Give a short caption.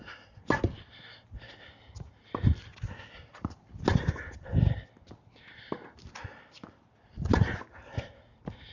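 Tennis rally.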